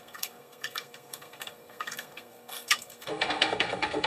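Small metallic clicks and scrapes of pliers bending a cotter pin over at an outboard motor's propeller nut. About three seconds in, the clicks turn into a denser clattering rattle that lasts to the end.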